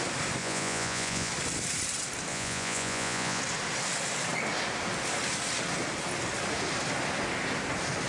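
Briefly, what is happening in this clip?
Heavy demolition excavators handling scrap iron: a continuous din of steel scraping and clanking against rubble and steel. A few brief, high metal squeals cut through it.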